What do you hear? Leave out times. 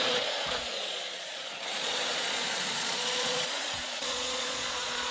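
Chainsaw cutting through wood.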